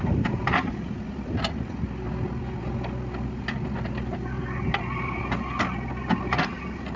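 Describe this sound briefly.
Heavy diesel engines running steadily, from a JCB 3DX backhoe loader and a Swaraj 735 FE tractor.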